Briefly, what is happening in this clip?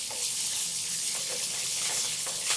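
Chopped ginger sizzling in hot oil in a stainless steel pan.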